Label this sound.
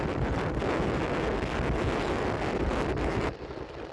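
wind noise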